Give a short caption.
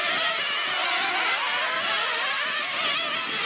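Several radio-controlled nitro sprint cars' small two-stroke glow engines racing together, their overlapping high-pitched whines rising and falling as they rev up and back off around the oval.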